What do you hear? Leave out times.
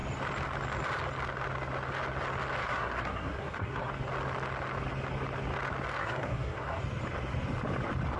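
Motorcycle engine running at cruising speed with wind rushing over the microphone, a steady engine hum under the noise.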